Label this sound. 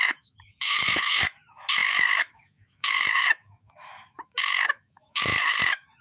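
chicken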